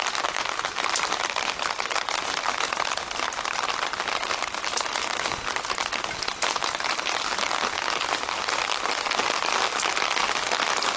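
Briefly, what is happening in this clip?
Steady rain falling close by, a dense patter of many small drop ticks that keeps on without a break.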